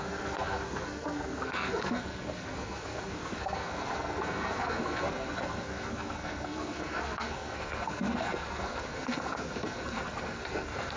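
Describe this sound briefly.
Sea water sloshing against the breakwater rocks under a steady low hum, with scattered clicks and knocks of fishing tackle being handled.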